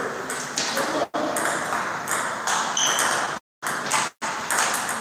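Table tennis ball bouncing between points, a light ping over a steady hiss of room noise. The sound drops out briefly a couple of times in the middle.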